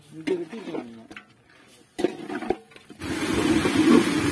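A hand squishing and rubbing chicken pieces in a wet spice marinade in an aluminium pot, with soft rubs and light clicks. About three seconds in, the steady sizzle of chicken frying in oil starts suddenly.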